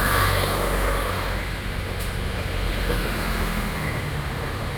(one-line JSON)
{"title": "Zhonghua Rd., Xindian District, New Taipei City - Traffic Noise", "date": "2012-06-28 15:05:00", "description": "Sitting on the roadside, Traffic Noise, Zoom H4n+ Soundman OKM II", "latitude": "24.97", "longitude": "121.54", "altitude": "29", "timezone": "Asia/Taipei"}